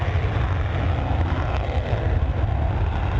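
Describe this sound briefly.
F-16 fighter jet engines on the runway: a whining tone.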